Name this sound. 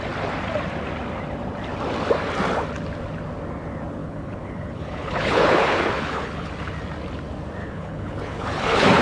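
waves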